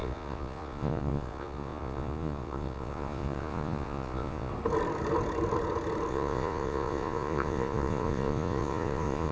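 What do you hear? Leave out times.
Low rumble of wind and motion on a moving action camera's microphone.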